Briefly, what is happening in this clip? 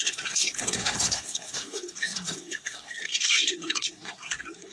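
A flock of budgerigars chattering, with many short high chirps and calls.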